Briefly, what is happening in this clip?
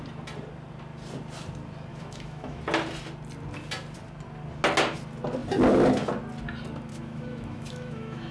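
Cutlery and crockery at a meal.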